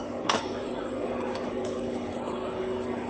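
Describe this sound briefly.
Steady hum of a running fiber laser welding machine and its water chiller.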